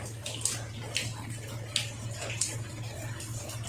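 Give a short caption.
Water running and splashing as chicken stomachs are washed by hand, with scattered small clicks and knocks over a steady low hum.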